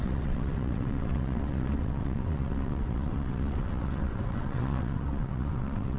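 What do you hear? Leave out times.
Tesla Model S Plaid electric car accelerating.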